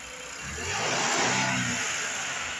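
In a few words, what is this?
car engine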